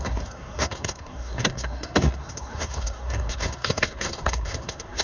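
Car keys jangling and clicking at the ignition as the key ring is handled, a scattered run of small metallic jingles and clicks.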